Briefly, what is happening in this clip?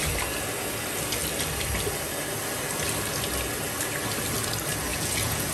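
Handheld shower head spraying water onto a wet malamute's legs and into the bathtub: a steady hiss of running water, with a few sharper splashes in the latter part.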